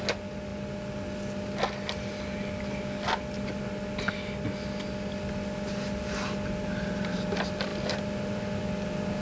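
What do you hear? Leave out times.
A steady low hum with a few short, soft clicks and ticks scattered through it.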